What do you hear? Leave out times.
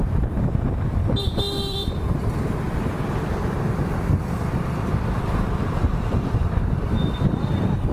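Riding a motorcycle through city traffic: steady wind and road rumble on the helmet or bike microphone.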